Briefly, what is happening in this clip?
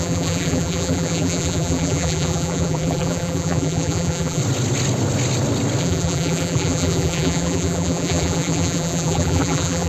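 Diesel locomotive engine running steadily under heavy load as a banker pushing a passenger train up a steep gradient, with a deep, even hum and a faint steady whine over it.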